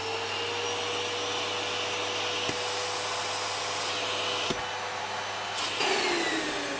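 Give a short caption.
Vacuum cleaner drawing through the grinder's new dust-collection nozzle, run as a suction test.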